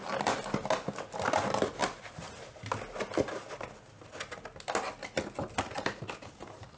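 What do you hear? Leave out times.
Hands opening a cardboard trading-card hobby box and handling the wrapped pack inside.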